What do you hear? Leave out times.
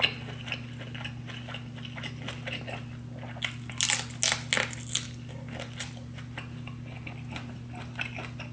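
Close-miked mukbang eating of a seafood boil: chewing and biting.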